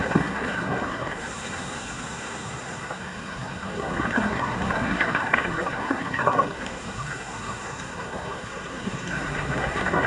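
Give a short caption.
Scuba regulator exhalations.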